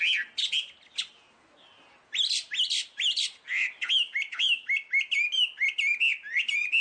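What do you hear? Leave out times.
Chinese hwamei (Garrulax canorus) singing: fast runs of varied whistled notes in four long phrases.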